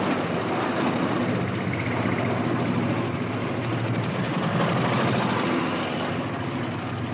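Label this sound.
truck engine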